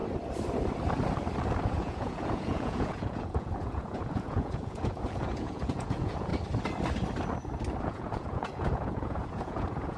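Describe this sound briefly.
An Indian Railways passenger train running at speed, heard from an open coach door: a steady rumble with the clatter of wheels over the track.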